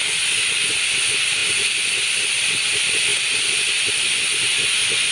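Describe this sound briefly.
Steam hissing from a miniature live-steam locomotive.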